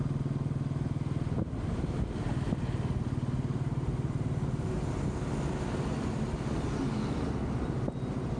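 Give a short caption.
Royal Enfield Classic 350's single-cylinder engine running at a steady cruise.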